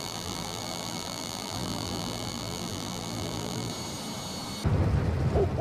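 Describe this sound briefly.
A gas-turbine engine running steadily.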